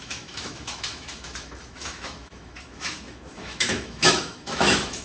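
Linen curtain being handled and slid into place: short bursts of fabric rustling and scraping with small clicks. The three loudest strokes come about three and a half to four and a half seconds in.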